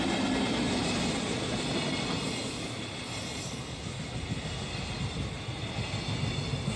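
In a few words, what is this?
freight train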